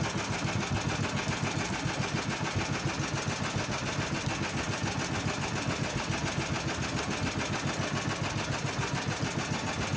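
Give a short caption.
Small air-cooled engine of a fishing boat running steadily, a fast even putter that does not change speed.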